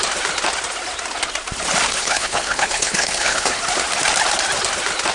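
A flock of feral pigeons cooing over a dense, steady crackle of small clicks and rustling.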